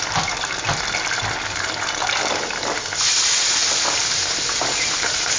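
Chicken pieces deep-frying in a pot of hot oil, crackling with small pops and chopstick taps. About three seconds in, a louder, steady sizzle starts as chopped ingredients are scraped into a hot skillet.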